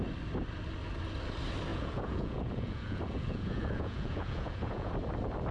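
Motorcycle riding along a road, its engine running steadily under heavy wind noise on the microphone.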